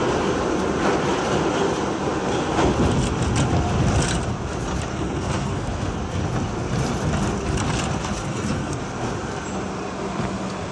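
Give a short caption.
R62A subway train heard from inside the lead car, running on into an underground station: a steady rumble of wheels on rail with scattered clicks from rail joints.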